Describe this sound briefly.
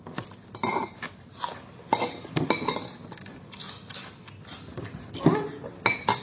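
Metal spoon clinking and scraping against a bowl while eating.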